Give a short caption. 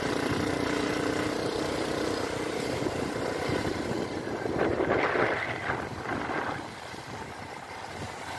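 A vehicle in motion on the road.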